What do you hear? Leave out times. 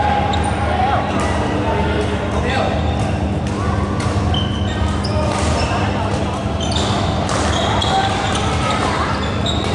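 Badminton rackets striking a shuttlecock at irregular intervals during a doubles rally, the sharp hits echoing in a large indoor hall. Underneath are a steady low hum and the chatter of people elsewhere in the hall.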